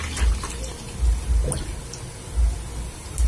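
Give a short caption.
Water running and splashing in a washing machine tub, with irregular dull low thumps.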